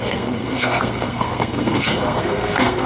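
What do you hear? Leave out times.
Adobo simmering in a pan on the stove.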